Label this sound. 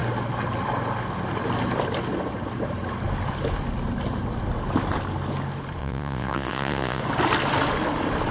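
sea waves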